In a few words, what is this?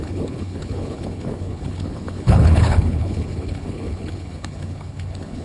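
wind noise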